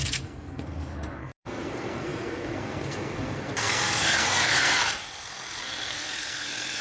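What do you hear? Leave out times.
Steel knife blank held in locking pliers and ground against a bench grinding wheel: a rasping grind in several passes, broken by short pauses.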